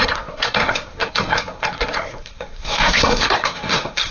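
Rapid metallic clicking, about three or four clicks a second, from a car lift's swing arm being positioned under a pickup truck, with a short scraping hiss about three seconds in.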